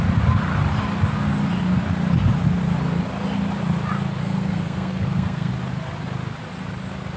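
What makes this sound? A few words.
engine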